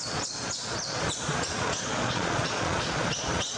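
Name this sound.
monkey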